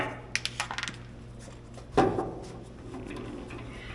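Metal-on-metal clinks from a nut and wrench being worked onto a hood guide bolt: a sharp clink, a quick run of small ticks, then a louder knock with a short ring about two seconds in.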